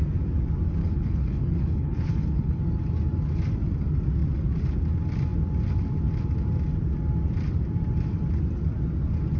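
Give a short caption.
Steady low rumble of a Boeing 787 airliner heard from inside the passenger cabin, with a faint steady whine that breaks off now and then.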